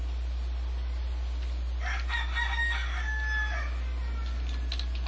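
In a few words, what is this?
rooster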